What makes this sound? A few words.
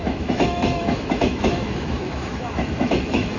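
train wheels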